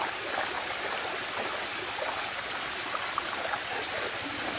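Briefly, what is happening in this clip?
Water swirling and rushing down a whirlpool vortex, a steady flowing-water noise, with a few short clicks now and then.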